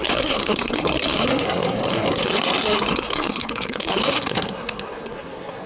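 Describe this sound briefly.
Downhill mountain bike running fast over a rocky dirt trail, heard from a camera riding along. Wind and tyres on gravel make a rushing noise that swells and eases with speed, broken by frequent clattering knocks of the bike over rocks.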